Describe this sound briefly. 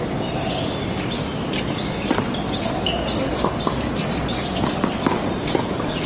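Tennis balls being struck by rackets and bouncing on the court, sharp pops and thuds at irregular intervals, with footsteps and voices in the background.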